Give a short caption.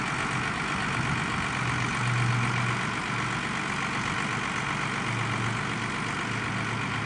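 Massey Ferguson tractor's diesel engine running steadily under load as it pulls a reversible plough through stubble.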